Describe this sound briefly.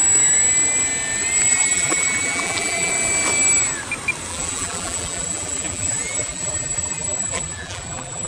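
Electric ducted fan of a Freewing F-104 RC jet whining as it powers up for the takeoff run and climbs out.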